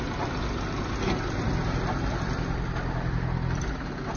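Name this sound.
tractor engine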